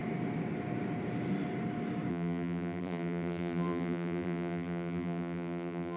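Automatic tunnel car wash running: water spraying and soft-cloth brushes scrubbing over a car, a steady wash of noise with a faint machine hum under it. A single click about two and a half seconds in.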